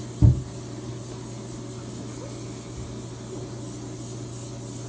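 Aerosol hairspray can spraying into hair in one long, unbroken hiss. A single short thump sounds about half a second in.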